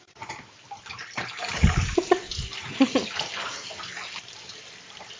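Kitchen tap water running and splashing over canned beans in a strainer as they are rinsed. The water starts about half a second in, is heaviest in the middle and tapers off, with a couple of low thuds about two seconds in.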